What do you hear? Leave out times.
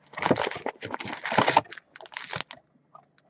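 A 2015 Gridiron Kings football card box being opened by hand, with crackling and rustling from the cardboard box and the wrapped packs as they are pulled out.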